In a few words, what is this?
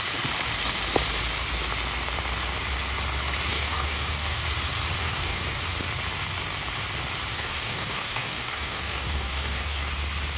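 hot stones in water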